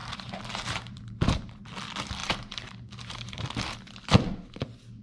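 Plastic packaging bags crinkling and rustling as parts are handled over a cardboard box, with a couple of thunks of things being set down, the loudest about four seconds in. A steady low hum runs underneath.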